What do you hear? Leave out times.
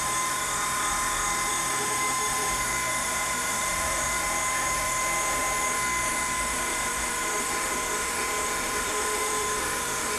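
Hobby CNC router carving: its small spindle motor whines steadily at high speed while the cutter works through the block, with several steady tones layered together and no breaks.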